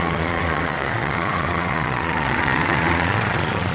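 Street traffic: motor vehicle engines running steadily, a continuous low hum with road noise.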